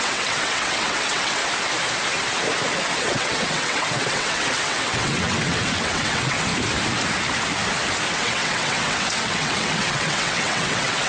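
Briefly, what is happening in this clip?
Heavy rain falling steadily.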